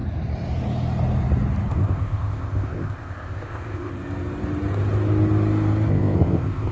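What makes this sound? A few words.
car engine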